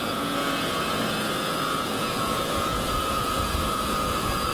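Bench grinder's wire wheel running steadily against the steel front strut tube of a BMW E28, scrubbing grime and rust down to bare metal ready for welding. It makes a steady scrubbing hiss with a high whine over it.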